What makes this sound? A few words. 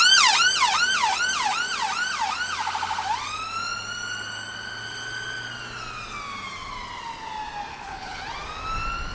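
ambulance siren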